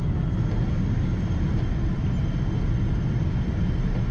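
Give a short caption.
Cabin noise of a Boeing 777-200ER over the wing during landing: a steady roar of airflow and the Rolls-Royce Trent engines, with a faint high whine.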